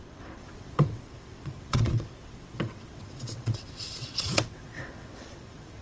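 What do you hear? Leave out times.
Scattered light knocks and brief scrapes of a laser-cut plywood kit sheet being handled on a tabletop.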